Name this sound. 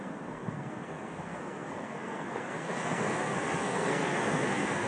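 ocean surf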